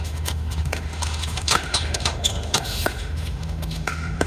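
Pickleball paddles hitting hard plastic balls: a string of sharp, irregularly spaced pops, the loudest about three seconds in, over a steady low hum.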